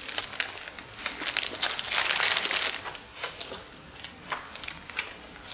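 Clear cellophane wrapping around a flower bouquet crinkling as it is handled and set down, dense for the first three seconds, then a few scattered crackles.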